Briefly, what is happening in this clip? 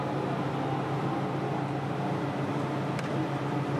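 Plastic string-making extrusion line running, giving a steady mechanical hum with a constant low drone.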